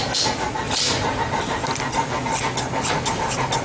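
A Newfoundland dog panting in a run of short, repeated breaths.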